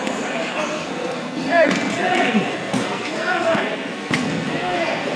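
Dodgeballs bouncing and hitting a gym's hardwood floor, a few sharp knocks, the clearest about four seconds in, over players' voices calling out across the court.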